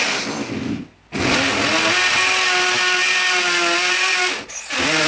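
Corded electric drill boring a screw hole into the wall. It runs briefly, stops about half a second in, then runs steadily for about three seconds, with a short final burst near the end.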